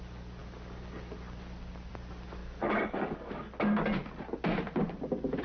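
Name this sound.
bureau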